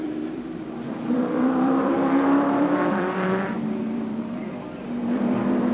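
A touring-car racing engine passing under power, from an off-air TV recording. The engine note swells about a second in, is loudest in the middle, and fades away before the end.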